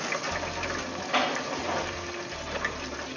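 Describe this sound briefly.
Metal tongs clinking and scraping against a wire frying basket as fried chicken pieces are worked out of it, in several short bursts over a steady hiss.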